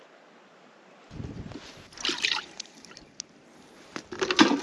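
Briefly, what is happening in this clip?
Water sloshing and splashing in several irregular bursts.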